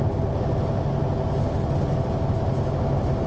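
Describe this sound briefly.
Inside a 2004 Neoplan AN459 articulated transit bus moving along at a steady pace: its Caterpillar C9 ACERT diesel engine runs steadily under road noise. A low drone carries a constant thin tone, with no gear changes or braking.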